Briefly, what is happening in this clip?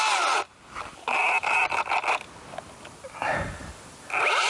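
Two-stroke chainsaw running at high revs while cutting into a thick pine trunk. Its pitch sags and dips several times as the chain bogs down under load, showing the saw struggling to cut the pine.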